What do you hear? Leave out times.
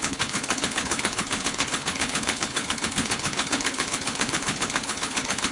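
Old two-stroke chainsaw engine converted to run on compressed air, running steadily: a fast, even clatter of strokes.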